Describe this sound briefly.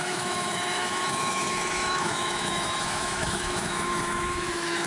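Bosch UniversalGardenTidy 3000 electric leaf blower-vacuum running in suction-and-shredding mode, drawing leaves into its collection bag: a steady motor-and-impeller whine.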